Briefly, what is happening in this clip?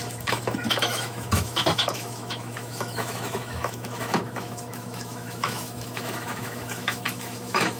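Tongs stirring macaroni and cheese in a metal steam-table pan: irregular clinks, knocks and scrapes of the utensil against the pan.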